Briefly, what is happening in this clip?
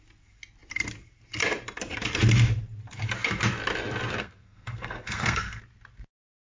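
Lego Duplo plastic bricks and parts being handled and snapped together: irregular clicks and short rattles.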